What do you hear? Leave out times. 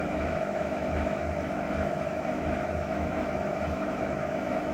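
Hotpoint Ariston Aqualtis AQ83D 29 front-loading washing machine on its spin cycle, set to 800 rpm. It gives a steady motor whine over a low, pulsing rumble from the spinning drum.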